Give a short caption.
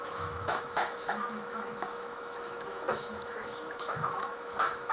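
A person eating from a bowl with a spoon: a scatter of light, irregular clicks and scrapes of the spoon against the bowl, with chewing between. A steady hum runs underneath.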